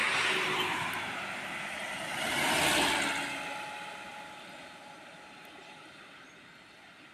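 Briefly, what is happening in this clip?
Road traffic passing close by: vehicles swell in and fade away one after another, with three loud pass-bys of tyre and engine noise.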